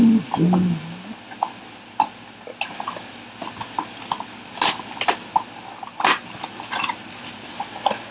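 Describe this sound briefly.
Trading card boxes, packs and cards being handled on a desk: scattered light clicks, taps and rustles at irregular intervals.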